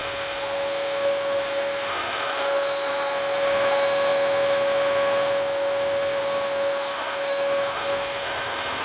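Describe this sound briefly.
Electric paint spray gun running steadily as it sprays paint onto a wall: a constant rush of air with a steady whine.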